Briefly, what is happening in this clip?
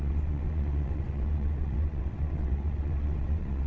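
Steady cabin noise of a Boeing 737 MAX 9 airliner on final approach with its flaps extended: engine and airflow noise heard inside the cabin, strongest low down.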